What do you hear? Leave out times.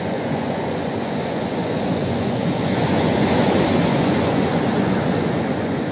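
Small waves breaking and washing up a pebble beach.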